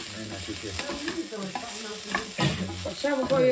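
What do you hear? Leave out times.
Food frying and sizzling in a pan while it is stirred, with a steady sizzle and scattered clicks and scrapes of a spoon against the pan.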